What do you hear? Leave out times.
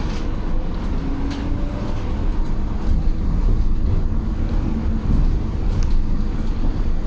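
Cabin of a Solaris Urbino 9 LE battery-electric bus.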